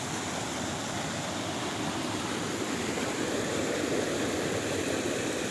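Small waterfall pouring over rock into a pool: a steady rushing of falling water.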